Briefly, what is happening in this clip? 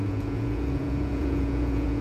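Cabin sound inside a moving Volvo B12BLE bus: the rear-mounted diesel engine drones low, its pitch stepping up and down with speed and gear changes, under a steady loud hum from the air conditioning, which is noisy enough to drown out talk.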